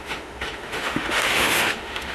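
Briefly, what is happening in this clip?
Cardboard box flaps and paper packing being handled: scattered knocks and taps.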